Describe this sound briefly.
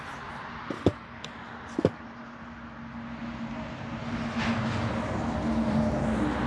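Greenworks GPW3000 electric pressure washer running with a steady hum.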